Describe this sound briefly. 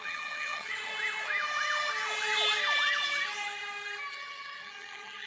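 Fire engine sirens approaching.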